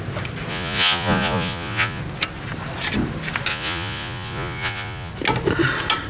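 A handful of faint, sharp clicks and light taps, the loudest about half a second in, from a brake pad wear sensor wire and its small clips being worked free of a brake caliper by gloved hands and a pick tool.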